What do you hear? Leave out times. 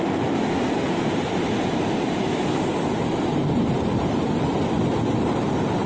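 Ocean surf breaking on a sandy shore.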